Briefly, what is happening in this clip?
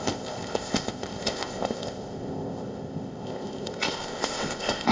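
Irregular light knocks, clinks and rustling, as of objects being handled and moved about.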